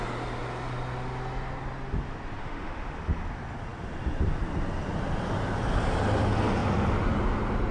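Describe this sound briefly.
Two motor vehicles passing by one after the other, each swelling up and fading away.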